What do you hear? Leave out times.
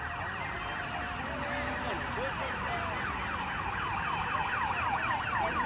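Vehicle siren sounding a fast yelp, its pitch sweeping up and down rapidly and without a break, over low traffic noise.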